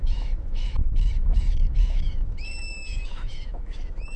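Wind buffeting the microphone with a heavy low rumble, over repeated bird calls: a run of short harsh squawks about three a second, and twice a clear whistled note that rises sharply and then holds, a little past halfway and near the end.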